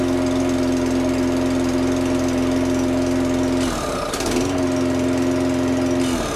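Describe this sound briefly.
Small four-stroke petrol lawnmower engine running at a steady speed.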